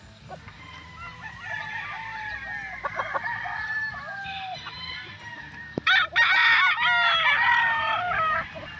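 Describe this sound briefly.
Several gamefowl roosters crowing one after another, about six loud crows spread through the stretch, some overlapping, with quieter crows and clucks from other birds in between.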